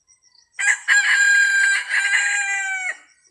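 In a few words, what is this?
rooster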